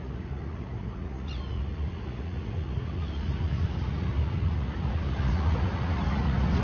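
Road traffic noise from the street, slowly getting louder toward the end as a vehicle approaches. Two short, high, falling calls cut through it near the start.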